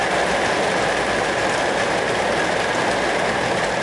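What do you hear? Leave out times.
Rain falling steadily on glass, an unbroken wash of drops.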